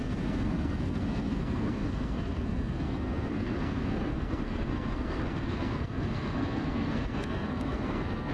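Freight train's gondola cars rolling along the track as the end of the train moves away, a steady low rumble with a few faint clicks.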